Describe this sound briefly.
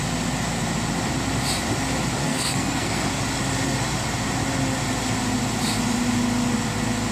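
Kobelco SK200-10 excavator's diesel engine running steadily.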